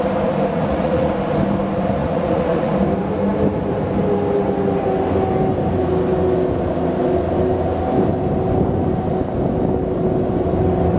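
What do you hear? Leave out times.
Steady machinery drone aboard a ship, made of several held hum tones over a rushing haze.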